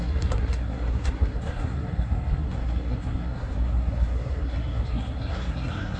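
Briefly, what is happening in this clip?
Outdoor ambience.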